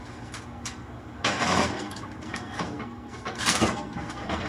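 Foil-covered glass baking dishes being slid onto a wire oven rack: two short scraping sounds, about a second in and again about three seconds in, with a few faint clicks between.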